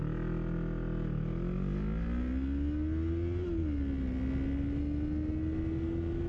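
Motorcycle engine accelerating hard under full throttle, mixed with wind noise. Its pitch climbs steadily, drops at an upshift about three and a half seconds in, then climbs again. The sound cuts off suddenly near the end.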